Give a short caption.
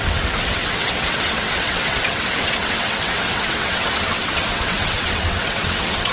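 Heavy rain pouring down steadily, an even hiss, heard through an open window, with a low rumble coming and going underneath.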